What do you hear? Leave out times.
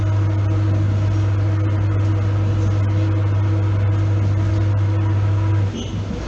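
ER9P AC electric train heard from inside the carriage: a loud, steady low electrical hum with fainter higher overtones over the rumble of the running gear.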